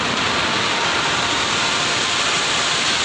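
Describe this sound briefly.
Stream water rushing over rocky cascades close by, a loud, steady roar of falling water.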